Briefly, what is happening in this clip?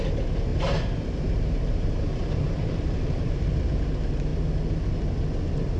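Steady low rumble of an idling truck engine, with a few short metal clanks and rattles of scrap being handled.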